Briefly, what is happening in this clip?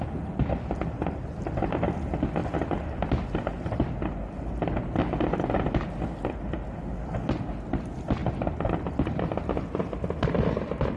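Aerial fireworks display.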